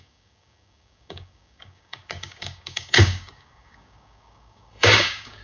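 Light clicks and taps of fingers on a laptop's opened internals, then two sharp snaps, one about two and a half seconds in and a louder one near the end, as the thin metal shield over the RAM slots is pried off.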